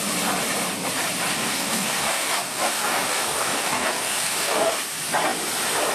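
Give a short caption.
High-pressure water jet from a pressure washer hissing steadily as it rinses foam off a car's body panels and blasts the wet ground, the sound shifting slightly as the spray is swept around.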